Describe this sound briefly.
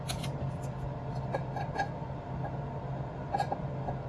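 Scissors working at a candle wick in a glass jar, amid quiet handling: scattered light clicks and taps.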